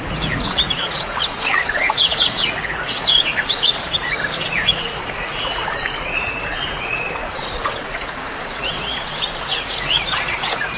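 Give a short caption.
Outdoor nature ambience: many short bird chirps over a steady high-pitched drone and a soft background hiss.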